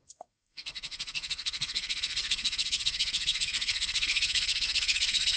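Round file rasping across the end grain of a wooden block in quick, rhythmic strokes, cutting a groove; it starts about a second in.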